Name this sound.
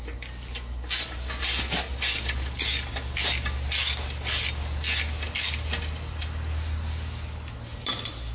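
brake rotor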